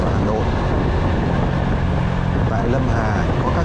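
Motorcycle engine running steadily at cruising speed on an open road, from an old 2005 Honda Future Neo underbone scooter.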